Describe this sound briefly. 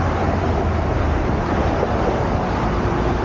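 Steady road-traffic noise along a city avenue.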